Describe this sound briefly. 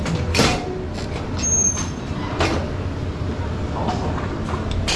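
Gym room noise: a steady low hum with sharp metallic knocks from weight equipment.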